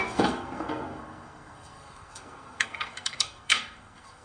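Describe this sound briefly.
Hand tools clinking on the mower's steel bracket and bolts as a bolt is worked.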